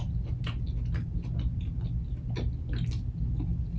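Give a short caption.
Close-miked chewing of a lettuce-wrapped chicken sandwich.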